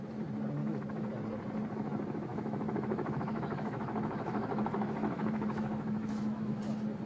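Tandem-rotor helicopter flying low, its rotors beating fast over a steady hum; the rotor beat grows louder about two seconds in.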